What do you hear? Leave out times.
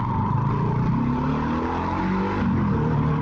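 Motorcycle engine pulling away and accelerating, its pitch climbing and dropping back as the gears change, over a steady hiss, heard from the rider's helmet.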